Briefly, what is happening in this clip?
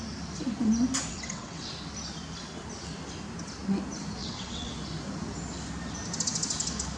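Birds chirping in the surroundings.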